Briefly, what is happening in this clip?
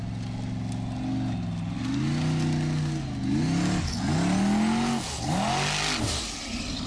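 Formula Offroad buggy's engine revving hard.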